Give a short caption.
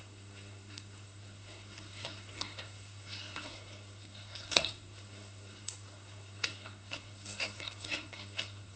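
Close-up eating sounds: toast being bitten and chewed, and a metal fork clinking against a plate.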